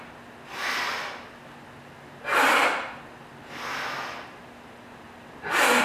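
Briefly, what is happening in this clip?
A woman's forceful yogic fire breathing.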